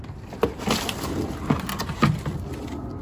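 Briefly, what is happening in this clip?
Fish being tipped out of a plastic crate onto concrete: a run of wet slaps and knocks.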